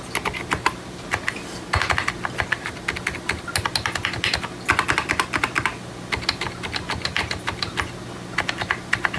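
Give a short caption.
Continuous typing on an Abko AR87 mechanical keyboard with fully lubed Aliaz switches: a quiet, fast run of key presses with a few brief pauses.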